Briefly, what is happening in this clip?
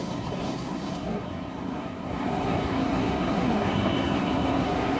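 A steady engine hum.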